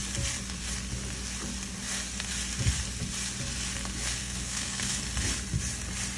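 Sliced onions and bell peppers sizzling steadily in a hot skillet while a silicone spatula stirs and pushes them around the pan, with faint scattered ticks from the stirring.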